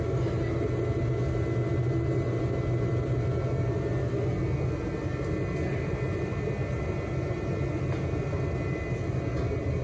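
An engine running steadily, a low drone with a faint whine above it, with a single short click near the end.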